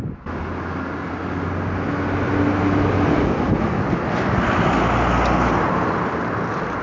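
A vehicle running, a steady engine hum under a rush of wind and road noise. It starts abruptly about half a second in, swells, then eases off.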